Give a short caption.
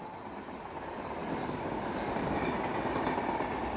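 Electric locomotive sounding one long horn blast that drops in pitch as it passes.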